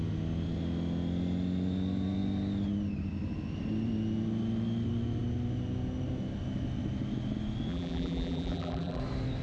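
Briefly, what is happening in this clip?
Triumph Daytona 675 motorcycle's three-cylinder engine running hard, its pitch climbing under acceleration and falling back at gear changes several times.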